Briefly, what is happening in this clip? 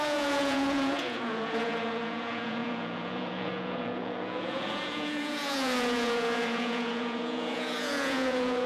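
V8 engine of the 1988 ADA Group C race car accelerating hard past at speed.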